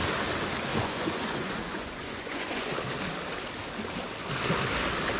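Sea waves washing against a rocky shore: a steady rushing wash that eases off in the middle and swells again near the end.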